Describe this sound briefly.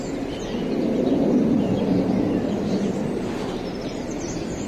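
Outdoor ambience: small birds chirping and twittering over a low rushing background noise that swells and fades a couple of times.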